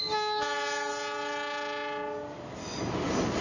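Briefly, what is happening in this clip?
Diesel-hauled passenger train approaching and passing.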